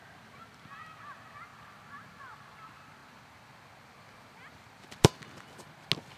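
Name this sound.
soccer ball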